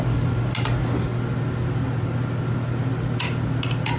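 A few sharp clicks and taps of plastic solar-system model toy parts being handled, one just under a second in and a small cluster near the end, over a steady low hum.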